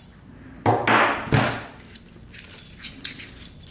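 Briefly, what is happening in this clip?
Vibratory tumbler running with a loud, steady noise.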